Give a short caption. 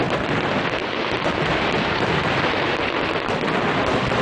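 Aerial fireworks shells bursting, with many bangs and crackles in quick succession without a pause.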